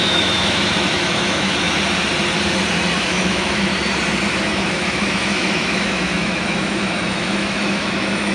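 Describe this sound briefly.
Airbus A320-family airliner's jet engines running at taxi power as it rolls slowly past.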